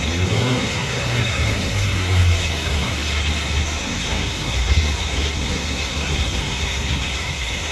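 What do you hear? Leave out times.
Street traffic: motorcycle and other vehicle engines running and passing.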